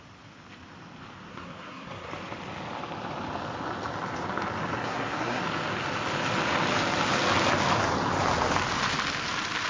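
A car driving past on a gravel road, its tyres crunching on the gravel. It grows louder over several seconds, is loudest about seven and a half seconds in, then fades as it moves away.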